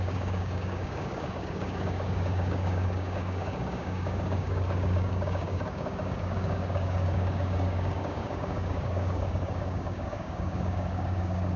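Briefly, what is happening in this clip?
Kubota DC70 combine harvester's diesel engine and threshing machinery running steadily while cutting and threshing rice.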